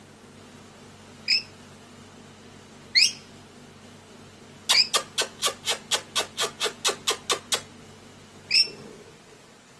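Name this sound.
lorikeet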